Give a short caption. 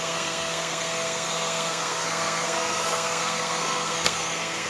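Truck-mounted roofing conveyor running: the truck's engine and belt conveyor make a steady mechanical hum.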